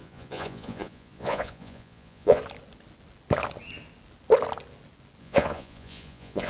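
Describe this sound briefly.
Close-miked chewing of crispy fried chicken skin, with wet mouth clicks.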